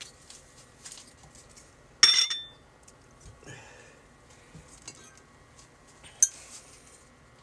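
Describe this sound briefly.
A ceramic spoon and small ceramic sauce dishes clinking as glass sauce bottles are handled and set down. Scattered light clinks and taps come in short clusters.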